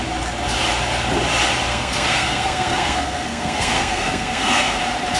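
GWR 4200 class 2-8-0 tank engine No 4247, a two-cylinder steam locomotive, moving slowly with soft exhaust chuffs a little under one a second.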